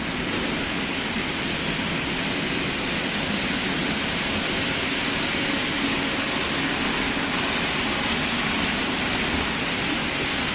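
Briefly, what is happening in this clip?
N-scale model trains running on the layout: a steady hiss and whir of small wheels on metal rails and tiny motors.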